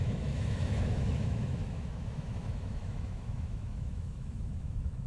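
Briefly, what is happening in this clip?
Wind buffeting the microphone with a steady low rumble, and sea surf washing in.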